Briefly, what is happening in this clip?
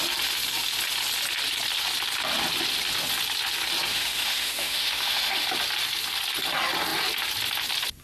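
Battered croaker and sand perch pieces deep-frying in hot oil in a wok.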